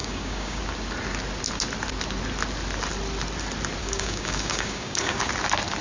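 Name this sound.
footsteps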